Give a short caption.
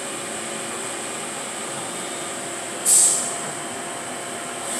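Haas VF-2SS CNC vertical mill (12,000 rpm spindle) running behind its enclosure doors: a steady mechanical hum with a thin high whine.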